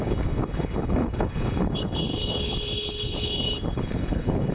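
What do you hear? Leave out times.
Wind rush and road noise from a moving motorcycle.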